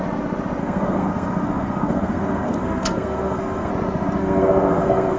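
A steady low mechanical hum that swells slightly about four and a half seconds in, with two faint clicks near the middle.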